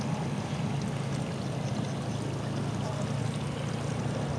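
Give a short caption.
A steady low drone, as of a distant motor running without change, under a faint hiss of noise.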